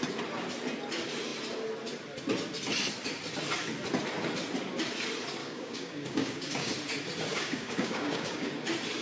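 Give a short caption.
Automatic blister-card packaging machine for batteries, with high-frequency welding, running: a steady metallic clatter of rapid, irregular clicks and knocks from its feeders, indexing trays and press stations.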